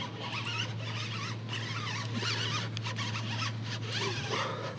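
Shimano Tranx 500 baitcasting reel cranked steadily on a fast swimbait retrieve, giving a steady low gear drone that stops near the end. High squeaky chirps sound over it throughout.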